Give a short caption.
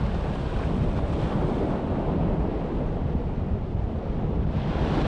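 Sea waves breaking and washing up a beach, swelling and fading in slow surges, with wind rumbling on the microphone.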